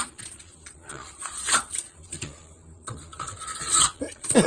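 Steel hand trowel scraping and pressing wet stucco mud onto a wall patch in short, uneven strokes. Near the end a man gives a short vocal exclamation, the loudest sound.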